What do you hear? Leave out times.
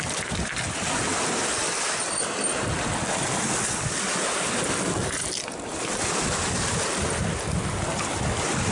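Strong gusty wind buffeting the microphone over small waves breaking on a pebble shore, with a few crunches of boots on the stones.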